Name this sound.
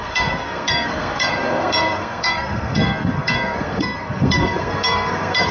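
crossing bell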